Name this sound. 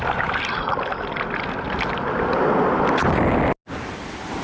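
ocean waves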